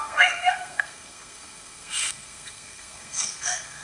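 A woman's brief high-pitched, wavering vocal sounds in the first second, caught between laughing and tears. Then near quiet with a soft breath about two seconds in and two short sniffs near the end.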